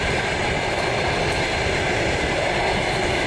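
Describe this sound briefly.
Train passing close by: loud, steady running noise of wheels on rail.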